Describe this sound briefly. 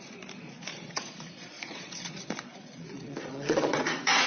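A small foil-lined cardboard box being pulled open and unfolded by hand.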